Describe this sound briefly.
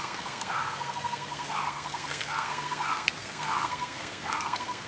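Steady rain patter with scattered drop ticks.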